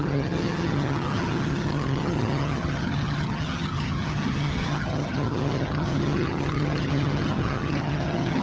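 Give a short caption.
Enduro dirt bike engines running and revving, a loud steady drone with several overlapping rises and falls in pitch.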